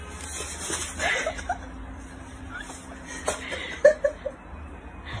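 Soft human chuckling in short bursts, a couple about a second in and a run of three near four seconds in, with a single knock between them.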